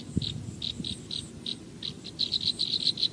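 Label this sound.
animal call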